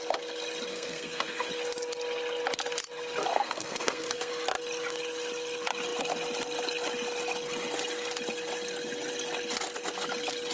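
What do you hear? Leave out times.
Sped-up sound of plastic drip tubing and fittings being handled and pushed together: a dense, fast crackle and clatter over a steady hum.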